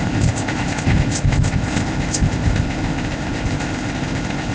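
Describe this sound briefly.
Philippine peso coins clinking as they are slid and stacked by hand on a cloth-covered bed, counted out in groups of ten: short, irregular clinks, some in quick clusters, over a steady low hum.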